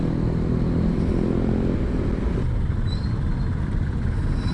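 Honda Click scooter's single-cylinder engine running under way in traffic, with heavy road and wind rumble on the microphone, steady throughout.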